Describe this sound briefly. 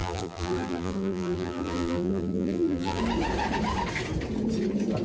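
Several racing pigeons cooing in the loft, their low calls overlapping almost without a break.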